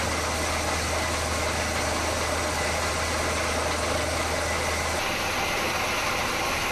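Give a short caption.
Borewell drilling rig running steadily: a loud engine drone under a wide mechanical hiss.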